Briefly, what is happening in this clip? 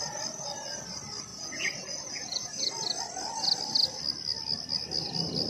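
Crickets chirping.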